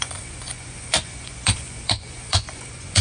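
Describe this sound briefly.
A hammerstone knocking on lumps of iron ore on a flat stone anvil, crushing them.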